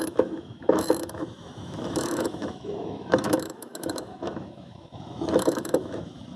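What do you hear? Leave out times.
Ratcheting wrench tightening a side-mirror mounting bolt.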